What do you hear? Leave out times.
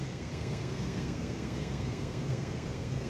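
Rusich articulated metro train heard from inside the car while running between stations: a steady rumble of wheels and running gear on the rails.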